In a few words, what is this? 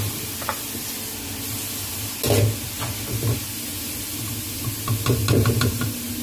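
frying onions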